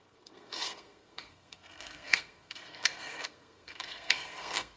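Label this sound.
razor blade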